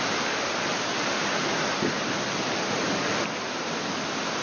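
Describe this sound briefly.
Manai Falls, a waterfall plunging into the Gokase River gorge, giving a steady rush of falling water.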